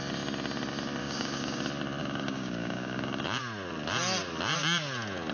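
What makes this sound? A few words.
RC car engine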